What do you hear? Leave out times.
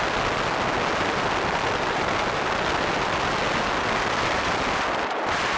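Steady, loud rushing of wind and road noise at a camera on a moving car pacing the cyclist, with a few brief dropouts.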